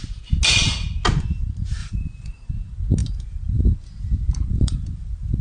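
Bamboo skewers of chicken wings handled against a wire mesh grill grate: a short scrape about half a second in and a few sharp clicks, over a low rumble.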